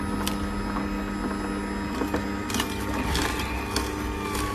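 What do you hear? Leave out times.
Aicok horizontal slow juicer running with a steady motor hum as celery stalks are pushed down the chute into the auger, with a few sharp snaps here and there.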